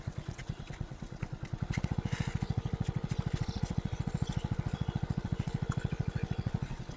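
A small engine running steadily with an even, rapid pulse of about a dozen beats a second.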